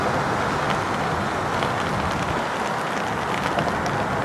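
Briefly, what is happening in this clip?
Steady jet engine roar of an EVA Air Boeing 777 on approach, with faint scattered ticks of rain.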